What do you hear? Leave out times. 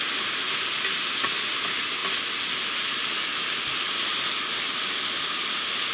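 Thinly sliced sirloin steak sizzling steadily in its fat on a hot flat-top griddle while it is stirred with wooden tongs.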